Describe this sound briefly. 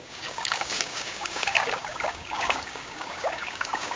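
Shallow water sloshing and splashing in irregular bursts, mixed with plants rustling, as a triangular hand net is worked through a weedy canal edge.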